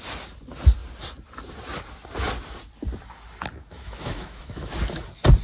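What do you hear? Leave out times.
Nylon sleeping bag rustling and swishing as it is spread out and smoothed by hand, with scattered handling knocks.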